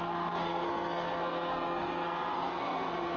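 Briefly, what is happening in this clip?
Hydraulic metal baler's power unit running, its electric motor and hydraulic pump giving a steady hum at one even pitch. The press is between cycles, with a finished bale just pushed out.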